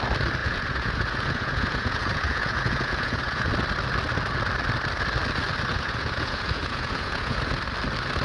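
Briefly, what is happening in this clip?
Freight cars of a Union Pacific manifest train rolling past: a steady rumble and hiss of steel wheels on rail.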